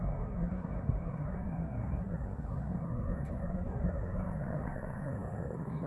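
Distant approaching BNSF freight locomotives, a GE AC4400CW leading an EMD SD70ACe, giving a steady low diesel rumble as the empty coal train comes on.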